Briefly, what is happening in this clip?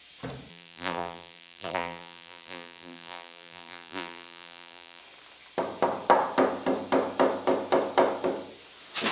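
Mallet striking the foot of a solid softwood panel frame to knock it into place: scattered single knocks.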